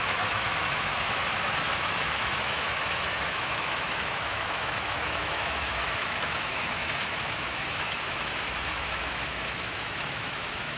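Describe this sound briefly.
OO gauge model trains running on the layout, with a ViTrains Class 37 model diesel passing close: a steady rolling hiss of wheels on track with a faint motor hum underneath.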